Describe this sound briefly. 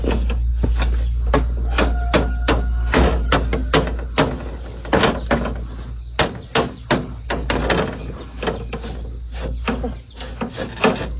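Sharp, irregular knocks of a hammer tapping split bamboo slats onto a bamboo pole frame, with the hollow slats clattering against each other as they are laid; the strikes often come in quick runs of several.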